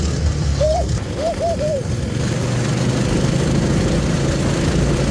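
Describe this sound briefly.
Coleman mini bike's small single-cylinder four-stroke engine running under throttle while riding, its pitch shifting with the throttle.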